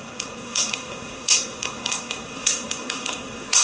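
A series of sharp metallic clicks from a freshly reassembled Wilson Combat 1911 pistol as its safeties and hammer are worked in a function check. The clicks come irregularly, about every half second, and the loudest falls near the end.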